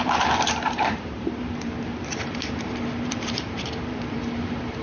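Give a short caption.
Plastic toy tea set pieces being handled.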